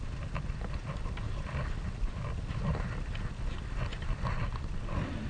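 Cabinet drawer being handled and slid shut on its drawer slides, giving scattered light clicks and knocks, over a steady low rumble that is the loudest thing throughout.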